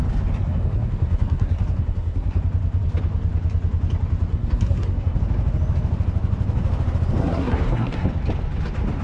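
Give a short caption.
A tuk tuk's small engine running steadily as it drives, a low rumble.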